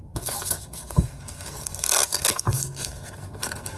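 Hands handling a small fabric carry case and paper inserts: rustling and short rasping scrapes, the loudest pair about two seconds in, with a few light knocks.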